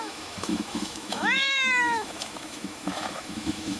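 A domestic cat meowing: one short call trailing off at the start, then a longer, louder meow about one and a half seconds in that rises and falls in pitch.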